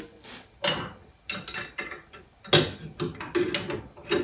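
Metal mill parts knocking and clicking as they are handled and fitted together on the mini mill's Z-axis column, in a run of irregular knocks with the loudest a little under three seconds in.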